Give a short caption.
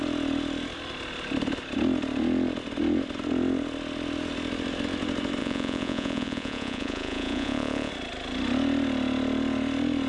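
Off-road motorcycle engine running under steady throttle.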